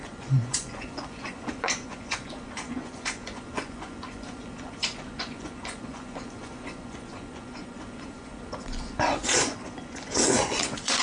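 A person chewing braised short ribs and aged kimchi with rice at close range, with scattered small clicks of mouth and chopsticks and a few louder noisy mouth sounds about nine and ten seconds in.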